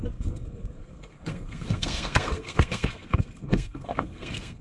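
Irregular hollow knocks and thumps on a boat, several a second from about one and a half seconds in, over a steady low rumble.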